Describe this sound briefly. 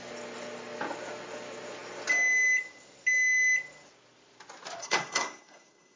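Rival countertop microwave being worked: clunks and clicks as the door is shut and the keypad pressed, a short beep.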